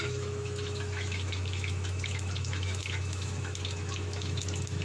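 Pakora batter frying in a pan of hot oil, sizzling with many small crackles: a test bit of batter dropped in to check whether the oil is hot enough. A steady low hum runs underneath.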